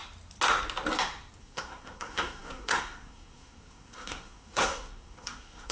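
Irregular sharp clicks and knocks, about half a dozen loud ones among smaller taps, of a hand tool working a spring clip off a radiator hose.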